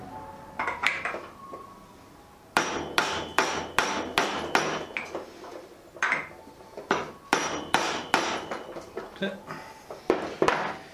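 Hammer blows on a steel socket used as a drift, tapping a new oil seal down into a motorcycle fork slider. The strikes come in quick runs of a few, about two or three a second, with short pauses between, and each gives a short metallic ring.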